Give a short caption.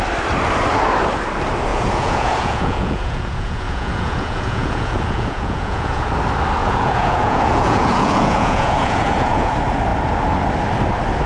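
Steady wind rush buffeting a chest-mounted action camera's microphone, mixed with the rolling noise of a mountain bike descending.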